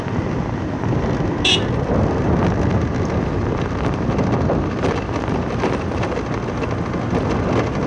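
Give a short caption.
Vehicle driving through narrow streets: steady engine and road rumble with some wind on the microphone.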